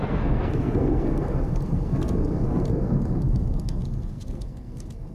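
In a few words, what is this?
thunder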